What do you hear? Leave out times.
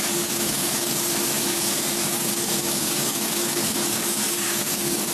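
Small soda blasting unit fed by compressed air, hissing steadily as it sprays baking soda at a wooden nightstand to strip its finish, with a low steady hum underneath.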